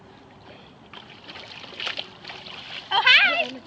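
A swimmer splashing in pool water, with a few sharper splashes about two seconds in. Near the end a high-pitched voice calls out with a wavering pitch, louder than the splashing.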